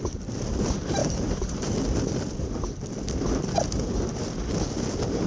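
Wind buffeting the microphone and water rushing along a racing double scull, with scattered clicks and splashes from the sculling oars, all played back at four times speed.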